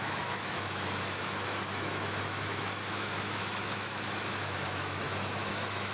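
Combine harvester engines running steadily together, a dense even noise over a low steady hum.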